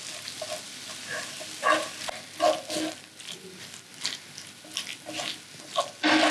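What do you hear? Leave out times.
Wooden spoon stirring and folding a thick mushroom and goat's cheese filling in a frying pan: soft, intermittent sounds of the mixture and the spoon against the pan, a few louder strokes now and then.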